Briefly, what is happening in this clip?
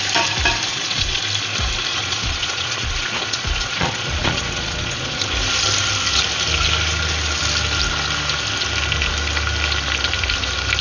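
Chopped onions going into hot oil in a stainless steel pot.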